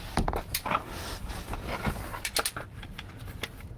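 Handling noise: a handful of sharp clicks and taps with light rustling, including a quick run of three clicks about halfway through.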